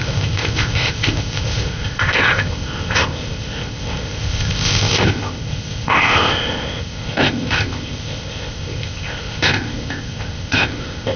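Old rubber tire being peeled and pulled by hand off the upper wheel of a Powermatic Model 143 bandsaw: scattered rubbing and scraping with a few sharp snaps and clicks as the glued rubber comes free and the wheel is turned. A steady low hum runs underneath.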